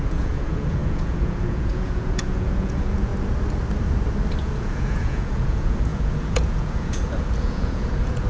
Jūrmala, Latvia, empty sport hall
after a rain. waters dripping on metallic constructions. Majori Sport Hall: Recognition at the Award of Latvian architecture 2007
Nomination for Russian architecture prize Arhip 2009.
Shortlisted at EU prize for Contemporary architecture - Mies Van Der Rohe Award 2009